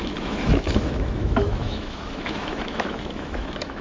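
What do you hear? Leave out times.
Wind buffeting the microphone over the rolling noise of a mountain bike on a wet dirt trail, with the bike rattling and a few sharp knocks.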